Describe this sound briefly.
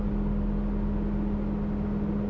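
Off-road vehicle engine running at a steady speed, heard as a constant droning hum over a low rumble, with no change in pitch for the whole time.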